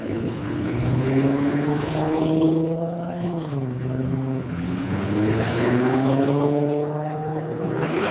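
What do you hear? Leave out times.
Several lowered custom cars driving slowly past in turn, their engines and exhausts revving, the pitch rising and falling as each one pulls away.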